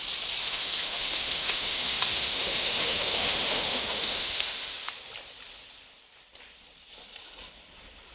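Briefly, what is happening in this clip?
A spruce log sliding down a forest slope through cut branches and brush.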